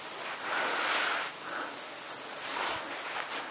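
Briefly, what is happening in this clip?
Crickets chirring steadily in a high-pitched chorus.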